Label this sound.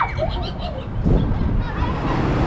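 car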